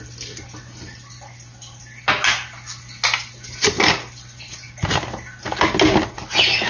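Plastic blender jar and lid being handled: about six separate clacks and knocks over the last few seconds as the lid is fitted and the jar, full of soaked rice, is set on its base, with the motor not yet running. A low steady hum lies underneath.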